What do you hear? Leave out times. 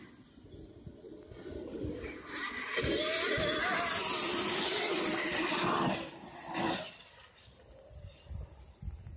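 Electric motocross bike passing close on a dirt track.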